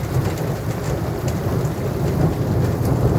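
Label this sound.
thunder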